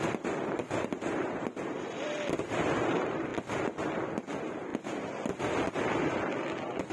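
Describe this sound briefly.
Vedikettu fireworks barrage.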